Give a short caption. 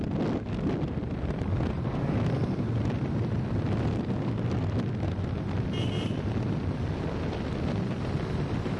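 Heavy wind noise buffeting a helmet-mounted camera microphone while riding a 1985 Honda CB650SC Nighthawk motorcycle at speed. The bike's air-cooled inline-four engine runs underneath as a low, steady drone.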